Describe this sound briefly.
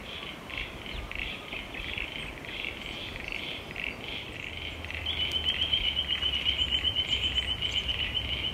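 Superb fairy-wrens calling: a run of short, evenly repeated chirps.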